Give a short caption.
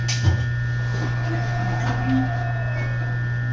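Steady electrical hum with a constant high tone inside an electric train car standing at a platform.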